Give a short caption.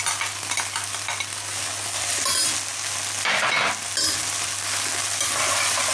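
Rice and sliced chicken frankfurters frying in a stainless steel pan, a steady sizzle, while a slotted spatula stirs and scrapes through them in irregular strokes.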